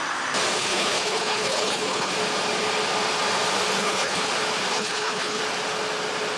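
Airbus A320's twin jet engines running at taxi power: a steady rushing noise with a held mid-pitched whine.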